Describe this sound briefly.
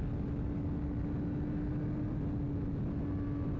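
On-board sound of a BMW S1000R's inline-four engine cruising at a steady highway speed, under heavy wind rush on the microphone.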